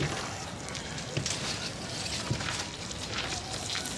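Three dull, slow footsteps on stone, a little over a second apart, over a faint steady crackling hiss, with a few small sharp clicks between them.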